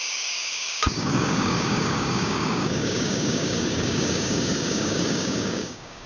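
Backpacking canister stove burner hissing steadily under a pot of water being heated. About a second in there is a sharp click, after which the hiss is louder and fuller. The hiss cuts off abruptly near the end.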